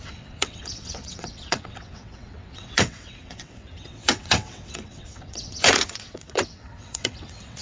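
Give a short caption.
Roof rack crossbar and its plastic end feet being handled and fitted onto a Chrysler Pacifica's roof rails: scattered clicks and knocks.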